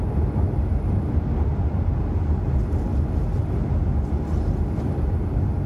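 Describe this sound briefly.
Steady low road noise inside a car's cabin while it cruises on an open dual carriageway: tyre and engine noise heard through the body of the car.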